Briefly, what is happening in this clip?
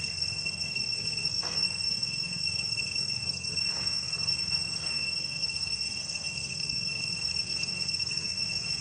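A steady, high-pitched insect drone, a chorus of cicadas or crickets in the trees, holding an unbroken tone, over a low steady rumble with a few faint scattered clicks.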